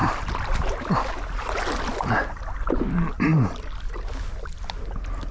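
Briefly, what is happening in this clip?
Lake water sloshing and splashing against a stand-up paddleboard, with about eight short bloops, each falling in pitch, spread through the stretch.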